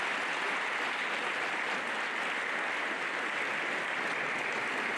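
A large crowd applauding, dense and even, holding at a steady level throughout.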